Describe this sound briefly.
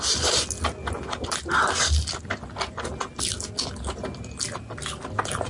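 Close-miked eating of a big mouthful of fried noodles: chewing and slurping.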